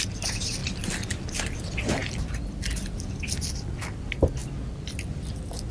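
Dried maize kernels being shelled off the cob by hand into a woven basket: faint, irregular crackling and clicking as kernels snap loose and drop, with one sharper click a little past halfway.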